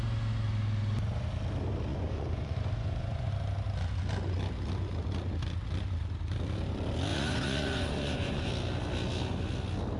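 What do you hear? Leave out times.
Polaris Sportsman Highlifter ATV engine running at a steady low note.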